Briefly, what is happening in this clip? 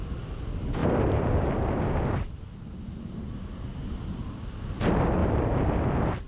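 Wind buffeting the camera microphone during a descent under a parachute canopy. It makes a constant low rumble.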